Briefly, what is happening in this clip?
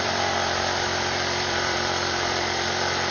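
Corded electric reciprocating saw running continuously with a steady motor drone, its pitch shifting a few times.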